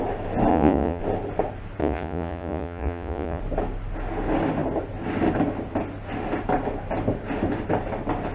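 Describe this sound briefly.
A cardboard shipping box and its packing being handled and rummaged through: irregular rustling and scraping with light knocks.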